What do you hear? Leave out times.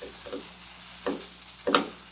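A toy stationary steam engine being handled while its steam valve is opened, before it starts running: about seven short knocks and clicks at uneven intervals.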